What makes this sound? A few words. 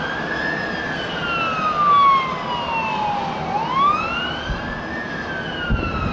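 jet airliner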